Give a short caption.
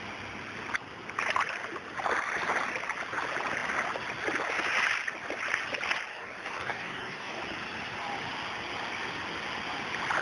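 Floodwater rushing and washing steadily.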